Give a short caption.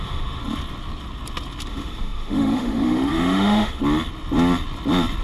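Motocross dirt bike engine heard from on board, revving up and dropping off again and again as the rider accelerates and shuts off around the dirt track, with a steady rush and some clatter between the revs.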